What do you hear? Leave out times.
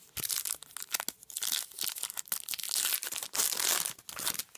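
Garbage Pail Kids Chrome trading cards being handled by hand.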